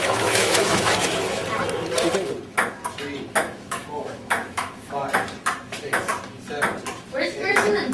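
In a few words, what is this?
voices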